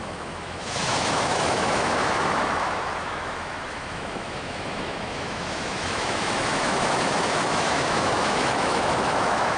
Jiayo, Ponso no Tao - In the beach
In the beach, Sound of the waves
Zoom H2n MS +XY
Lanyu Township, Taitung County, Taiwan